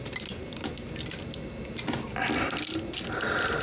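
Hard plastic joints and parts of a Transformers Voyager-class The Fallen action figure clicking and ticking as they are twisted and folded by hand, a scattered run of small clicks.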